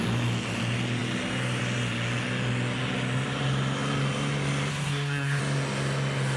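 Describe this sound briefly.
Volvo pulling truck's turbocharged diesel engine running flat out under heavy load while it drags the sled.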